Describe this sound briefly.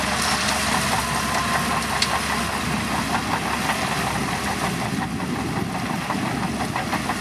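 Shantui crawler bulldozer's diesel engine running under load, with its steel tracks clanking continuously as it pushes crushed rock gravel.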